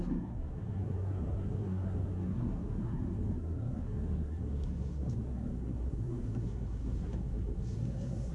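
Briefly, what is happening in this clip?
Kia XCeed 1.6 CRDi four-cylinder turbodiesel running under way, heard from inside the cabin with steady road noise. Its pitch rises and falls a few times.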